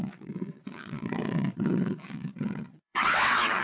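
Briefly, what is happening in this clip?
Jaguar roars and grunts, short recordings joined with abrupt cuts.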